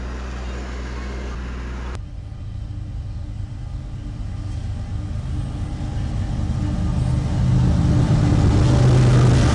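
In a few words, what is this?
locomotive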